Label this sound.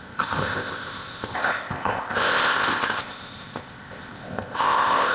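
cordless drill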